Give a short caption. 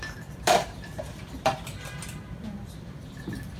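A spoon stirring and knocking against the sides of a plastic cup while sweetening lemon water, a dozen or so irregular clinks and taps.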